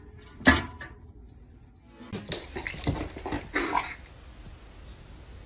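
A single sharp knock a little under half a second in, a cat bumping against a glass tabletop. About two seconds later a dog gives a quick run of short vocalisations lasting about two seconds.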